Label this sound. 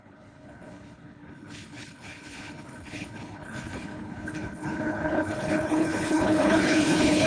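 passenger train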